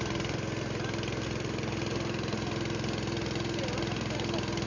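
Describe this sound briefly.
Motorized sugarcane juice crusher running steadily as whole cane stalks are fed through its rollers, a constant engine-like hum with no change in speed.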